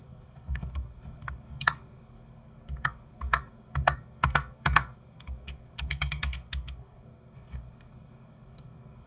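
Computer keyboard keys clicking in quick, irregular runs. The clicks thin out and stop about seven and a half seconds in.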